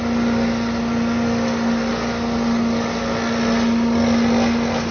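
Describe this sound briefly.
Leaf vacuum's gas engine running steadily with a constant low hum.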